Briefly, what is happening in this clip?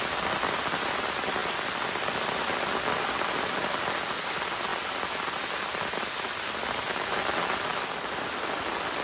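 Heavy rain pouring steadily, a dense hiss of drops.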